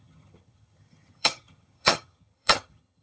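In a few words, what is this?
hammer on anvil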